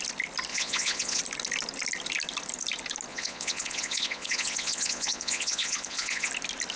Sound effects > Objects / House appliances
pets water fountain thirst
A cat water fountain near a refrigerator hum.
bubbling, flow, fountain, liquid, water